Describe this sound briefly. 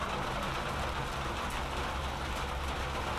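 Steady rain falling, the drops striking nearby surfaces in many small ticks, over a low steady rumble.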